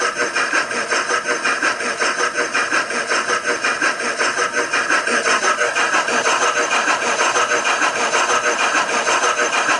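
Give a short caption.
Recorded steam-locomotive chuffing from the Digitrains sound decoder in a Hornby A4 model, heard through the model's small speaker.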